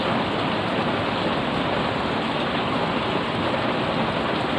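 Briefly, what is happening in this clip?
Heavy, steady rain falling on a paved yard, puddles and leafy potted plants, with now and then a single louder drop ticking.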